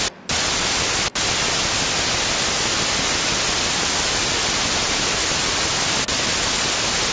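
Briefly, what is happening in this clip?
Loud static hiss covering the whole sound, a fault in the recording that blots out the speech.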